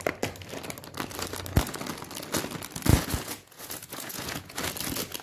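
Plastic snack packet of Fun Scoops crinkling and crackling as it is pulled and torn open by hand, resisting being opened. Two dull knocks come about one and a half and three seconds in.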